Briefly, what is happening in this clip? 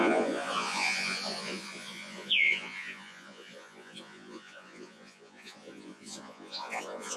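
Three short, high calls, each sliding quickly downward in pitch.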